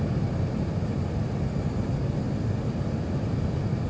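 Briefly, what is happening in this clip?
Steady cabin roar of an Airbus A380 descending on approach with flaps extended: engine and airflow noise heard inside the passenger cabin, deep and even, with a few faint steady high tones.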